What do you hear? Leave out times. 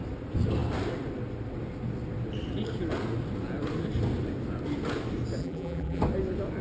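Squash rally: the ball is struck by rackets and hits the court walls in a run of sharp knocks, with low voices underneath.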